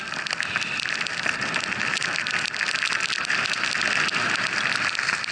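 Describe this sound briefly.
Skis running through deep fresh powder snow: a steady hiss laced with many small crackles and ticks.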